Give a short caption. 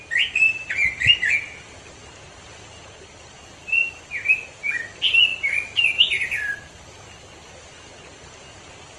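Male red-billed leiothrix (Pekin robin) singing.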